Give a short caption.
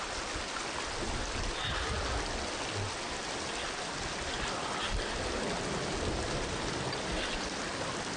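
River water running steadily in an even rushing wash.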